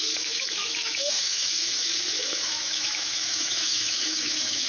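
Whole fish frying in hot oil in a wok: a steady sizzle, with a spatula moving through the pan near the end.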